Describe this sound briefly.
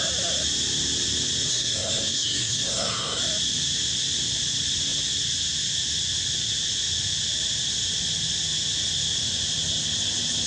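Steady high insect chorus of cicadas or crickets.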